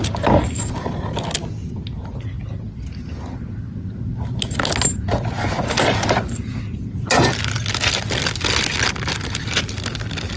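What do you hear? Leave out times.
Unboxing handling noises: plastic packaging crinkling and tearing, and small metal plasma-torch consumables (tips, electrodes, hose clamps) clinking together in a gloved hand.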